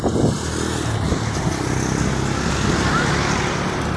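Road traffic passing close by: a steady engine rumble and tyre noise that builds after the first second.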